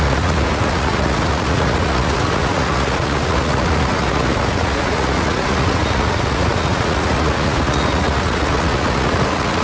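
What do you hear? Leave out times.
Steady rain falling, an even hiss.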